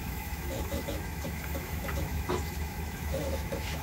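Crappie deep-frying in hot oil in a cast-iron skillet: a steady sizzle with scattered small crackles and pops.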